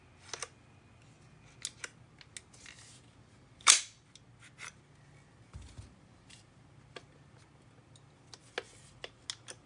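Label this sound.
gun mechanism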